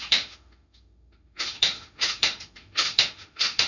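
Hard plastic clicks from a Nerf Modulus blaster and its flip-up shield attachment being worked by hand: one click, then five quick double clicks a fraction of a second apart.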